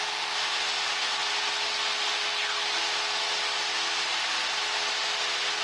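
Cessna 172 Skyhawk in flight: its engine, propeller and airflow drone, heard through the aircraft intercom audio feed as a steady hiss with a few steady low hums.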